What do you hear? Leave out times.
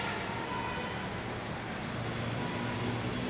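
Steady background noise, like distant traffic.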